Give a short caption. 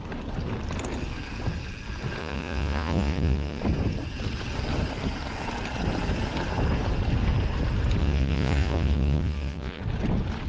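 Mountain bike rolling fast down a loose dirt-and-gravel singletrack: tyres rumbling and crunching over the surface, with a rattle of small knocks from the bike and wind buffeting the microphone.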